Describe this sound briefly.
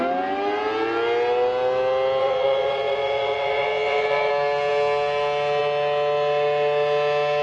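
Federal Signal SD-10 and Model 2 outdoor warning sirens sounding together in a short steady alert test.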